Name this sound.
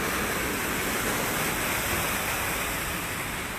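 floodwater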